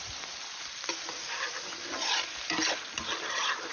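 Brown shrimps in a butter and white wine sauce sizzling in a wide black metal pan while a metal spoon stirs them, with a few sharp clinks of the spoon against the pan in the second half.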